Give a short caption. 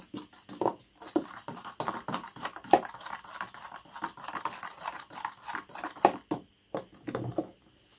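A metal stirrer mixing a thick plaster-and-water slurry in a glass tumbler: a few scattered taps.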